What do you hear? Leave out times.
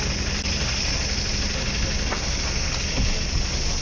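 Car horns honking among a crowd of voices and outdoor noise.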